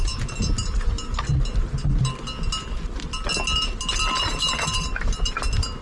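A flock of sheep and goats with many small bells ringing at several pitches, overlapping and jingling throughout.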